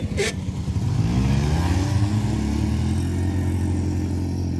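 Small quad bike (ATV) engine revving up as it pulls away, rising in pitch for a couple of seconds and then running steadily. Two short clicks come just before the rev.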